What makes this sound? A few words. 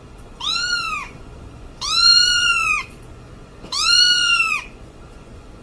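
cat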